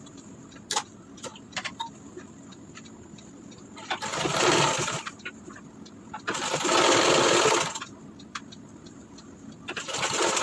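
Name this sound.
sewing machine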